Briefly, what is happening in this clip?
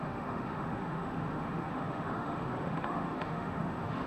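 Steady background noise, with a few light clicks and taps as a Lightning charging connector is handled and plugged into an iPad.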